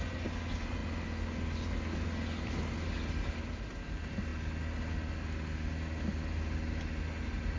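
Camper van's engine running steadily with a deep low hum, heard from inside the cab while driving slowly along a muddy dirt track.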